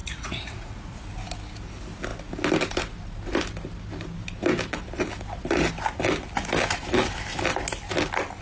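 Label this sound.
ice chewing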